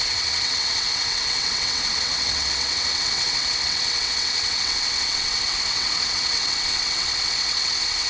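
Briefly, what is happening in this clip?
Bosch EasyPump cordless mini compressor running steadily with a high whine as it pumps up a car tyre.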